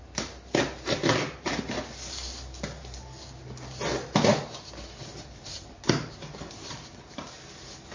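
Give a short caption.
A phone's cardboard retail box and its packaging being handled and opened.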